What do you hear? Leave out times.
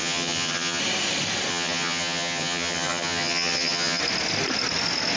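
Town street ambience: a steady background of traffic and faint distant voices.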